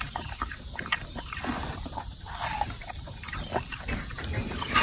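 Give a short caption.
A Belgian Malinois chewing and slurping a slice of watermelon: faint, irregular wet chomps and lip smacks.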